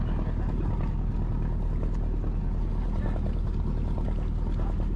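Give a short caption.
Small excursion boat's engine running steadily, a low even drone heard from on board.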